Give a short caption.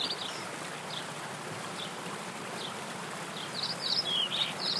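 Mountain stream rushing steadily over rocks in small cascades.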